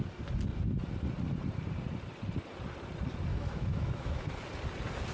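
Honda Ridgeline pickup's V6 engine and tyres rolling slowly over mud and dead leaves as the truck approaches, growing louder toward the end. Wind buffets the microphone in the first second or so.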